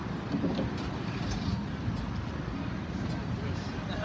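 Steady low rumble of a vehicle engine running, with people talking in the background.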